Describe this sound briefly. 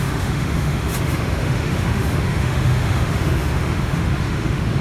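Steady rumble of a motorbike ride through busy city traffic, with the engines of surrounding scooters and road noise.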